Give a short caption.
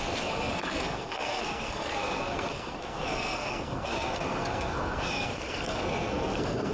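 Skis hissing and scraping over snow at speed, with wind rushing on the microphone.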